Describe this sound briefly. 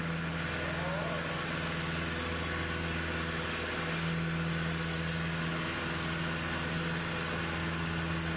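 Antique farm tractor's engine running steadily at one constant pitch while pulling a weight sled down the track.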